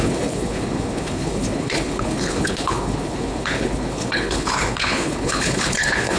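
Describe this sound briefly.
A wooden spoon stirring, scraping and knocking against a nonstick wok as a thick tteokbokki sauce is mixed into water, with stretches of liquid hiss and sloshing in between.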